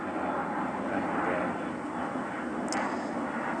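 An airplane flying overhead: a steady, fairly loud engine rumble with no rise or fall.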